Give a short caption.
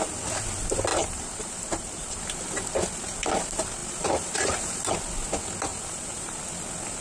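Medu vada deep-frying in hot oil: a steady high sizzle of bubbling oil.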